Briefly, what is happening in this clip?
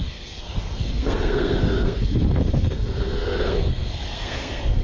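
Wind buffeting the microphone of a handlebar camera as a BMX bike rides through dirt jumps, with the tyres rolling on packed dirt.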